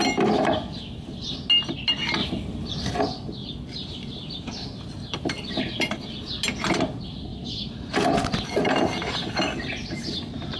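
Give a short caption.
Irregular metal clinks and knocks of a steel bar and the metal brake piston against the brake caliper as the piston is worked into its bore.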